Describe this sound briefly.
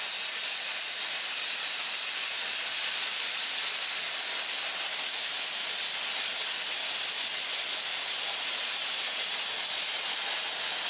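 Plasma cutter torch hissing steadily as it cuts, an unbroken high-pitched rushing hiss.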